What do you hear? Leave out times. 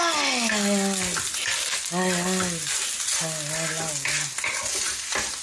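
Fried rice sizzling in a frying pan while a wooden spatula stirs and scrapes it, with frequent knocks of the spatula on the pan. Three drawn-out wordless vocal sounds cut in.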